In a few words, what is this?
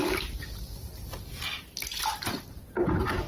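wrung cloth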